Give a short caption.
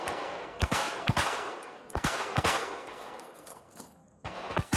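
Alien Retro competition pistol firing a USPSA stage.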